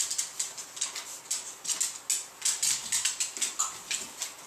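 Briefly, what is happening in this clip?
A beagle's claws clicking on a hardwood floor as it moves about searching.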